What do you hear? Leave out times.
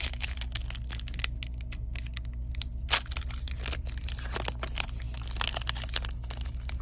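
Foil trading-card pack wrapper crinkling and tearing as it is opened by hand: a dense run of crackles.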